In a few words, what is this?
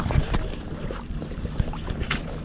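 fly reel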